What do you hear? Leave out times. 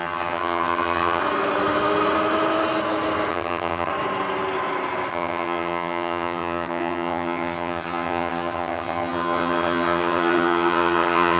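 Sur-Ron X electric dirt bike's motor and drivetrain whining.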